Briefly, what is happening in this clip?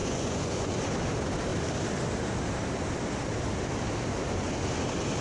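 Rough sea surf breaking over rocks and churning into foam just below: a steady, loud rush of water.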